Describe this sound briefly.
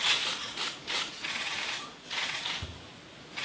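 Scissors snipping through a man's hair: a run of about a dozen short snips at uneven spacing.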